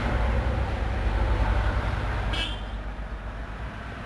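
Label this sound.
engine noise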